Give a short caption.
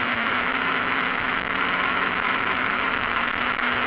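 Mazda MX-5 race car's four-cylinder engine running hard under load, heard from inside the cockpit and largely buried under a steady hiss of wind and road noise on a wet track.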